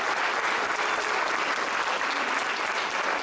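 Audience applause: many people clapping together, steady throughout.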